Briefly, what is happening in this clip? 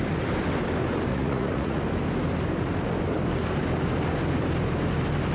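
A vehicle engine running at a steady pace while driving a sandy dirt trail, with wind noise on the microphone and tyre rumble mixed in.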